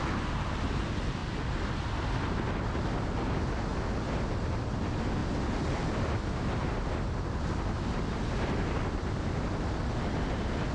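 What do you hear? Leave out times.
Wind buffeting the microphone of a moving vehicle, over steady road and traffic rumble.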